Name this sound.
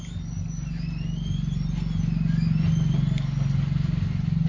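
engine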